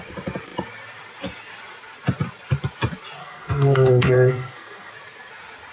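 Computer keyboard keys clicking in short bursts of typing. About three seconds in comes a brief hum of voice lasting about a second, the loudest sound, with a few more key clicks over it.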